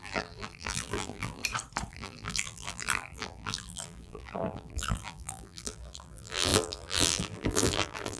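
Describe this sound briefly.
A person chewing and biting food close to the microphone: a run of irregular crunching and mouth clicks.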